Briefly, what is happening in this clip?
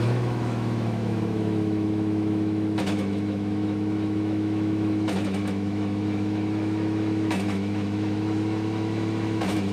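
Drift car's engine revs up and is held at a steady raised speed while the car stands on jack stands with its driven rear wheel off the ground.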